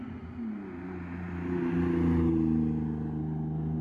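BMW E36's engine and exhaust, breathing through a Flowmaster 40 series muffler with the catalytic converters and resonator in place, as the car drives by. The note dips in pitch in the first second, swells loudest around two seconds in as it pulls, then settles to a steady drone.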